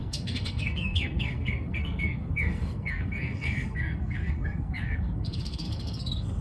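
Small songbirds chirping: a fast run of short, sharp notes with a drawn-out buzzy note about five seconds in, over a low steady rumble.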